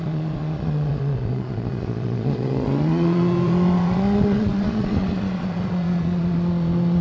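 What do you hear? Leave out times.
Sport motorcycle engine heard from the rider's seat on a race track.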